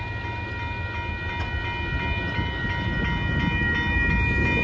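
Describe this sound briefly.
Railroad grade-crossing warning bell ringing with a fast, even, tinny clang.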